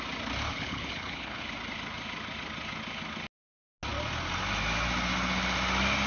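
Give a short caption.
John Deere 2755 tractor's 3.9-litre four-cylinder turbo diesel running as the tractor drives about, its pitch shifting a little with the throttle.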